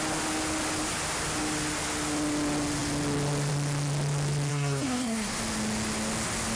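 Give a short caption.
Onboard sound of an electric RC plane in flight: the E-flite Power 160 brushless motor and propeller whine steadily under loud rushing air on the camera.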